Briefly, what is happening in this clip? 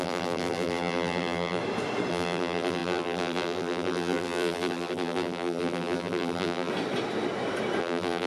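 JR West 201 series thyristor-chopper electric train running past, its wheels clacking over the rail joints, while a Japanese level-crossing warning bell rings.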